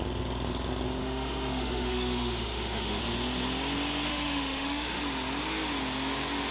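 Super stock pulling tractor's turbocharged alcohol engine running hard as the tractor pulls the sled. Its turbochargers whine up in pitch over about three seconds, then hold a high, steady whine.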